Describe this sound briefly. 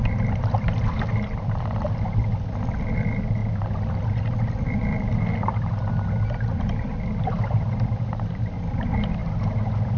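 Choppy lake water lapping and slapping against the plastic hull of a Feelfree Lure 11.5 fishing kayak, with wind rumbling on the microphone as a steady low noise.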